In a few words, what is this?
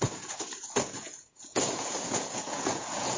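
machete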